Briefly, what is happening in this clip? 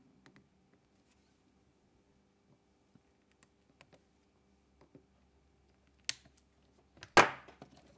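Small clicks and clatters of metal hand tools and small parts being handled and set down on a wooden workbench.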